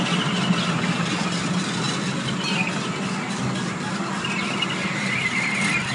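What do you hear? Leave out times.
Miniature ride-on train running along its track: a steady low hum with high, wavering squeals now and then, easing slightly as it moves away.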